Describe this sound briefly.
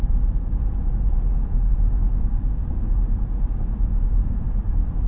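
A moving car's road and engine noise heard from inside the cabin, a loud, steady low rumble at highway speed.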